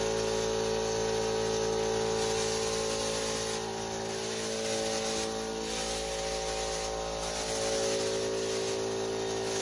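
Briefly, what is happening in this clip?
Siphon-feed air spray gun hissing in repeated bursts as grey paint is sprayed onto a wooden kitchen cabinet.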